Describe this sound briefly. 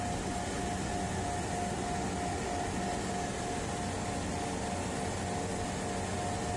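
Steady, loud drone of running chiller-plant machinery, with a constant mid-pitched whine over a low hum that holds unchanged throughout.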